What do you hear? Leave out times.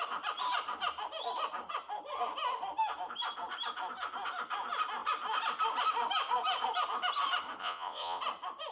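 Howler monkey calling.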